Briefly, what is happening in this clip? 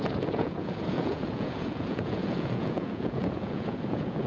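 Strong wind buffeting the microphone, a loud, gusting noise, over rough sea surf breaking on a sandy beach.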